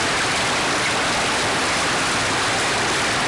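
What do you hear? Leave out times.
Steady splashing and trickling of water from bubbling urn fountains spilling into a garden pond.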